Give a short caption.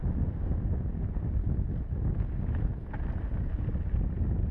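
Wind buffeting an action camera's microphone together with the rattle and crunch of a full-suspension mountain bike rolling fast down a rough dirt and stone trail.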